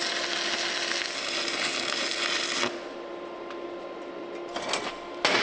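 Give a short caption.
Stick welding along the edges of a stack of steel plates, joining them into a billet for Damascus steel: the arc crackles and hisses in several long runs, with sharp knocks between them, over the steady hum of the welding machine.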